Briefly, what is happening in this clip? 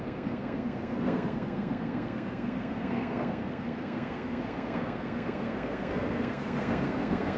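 Freight train rolling past on the track: a steady rumble of steel wheels on rail with faint, irregular clicks over the rail joints.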